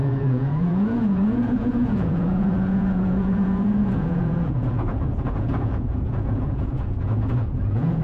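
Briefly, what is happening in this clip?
Škoda Fabia Rally2 Evo's turbocharged 1.6-litre four-cylinder engine heard from inside the cabin, revving up and dropping again and again as the car is driven hard through the low gears between corners.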